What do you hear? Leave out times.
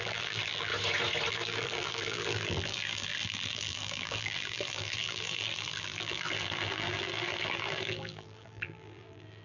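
Kitchen tap running into a steel bowl in a stainless steel sink as mangoes are washed under it by hand, with water splashing.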